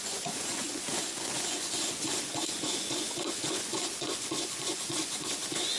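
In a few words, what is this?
CD drive mechanism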